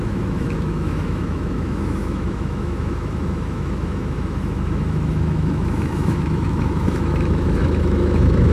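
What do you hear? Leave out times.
City street ambience.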